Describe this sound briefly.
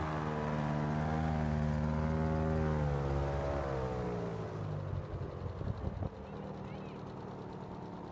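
UH-10F hovercraft's engine and fan running steadily.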